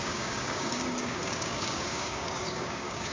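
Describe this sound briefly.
Steady monsoon rain falling on a concrete rooftop, an even hiss with a few faint ticks.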